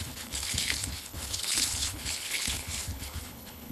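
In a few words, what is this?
nori seaweed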